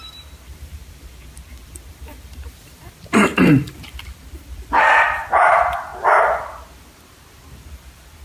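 A dog barking: two quick sharp barks about three seconds in, then three longer barks spaced under a second apart.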